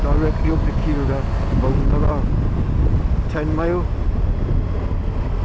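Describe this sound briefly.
Steady wind rush and buffeting on the microphone of a moving motorcycle, over its engine and tyre noise, with surges in the low rumble.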